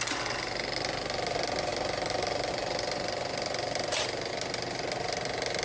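Steady, rapid mechanical clatter like a machine running, starting with a few knocks and holding level throughout, with one sharp click about four seconds in.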